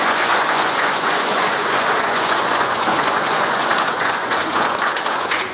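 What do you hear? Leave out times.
A large seated audience applauding.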